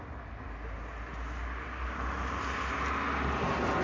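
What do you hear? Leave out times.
A passing road vehicle.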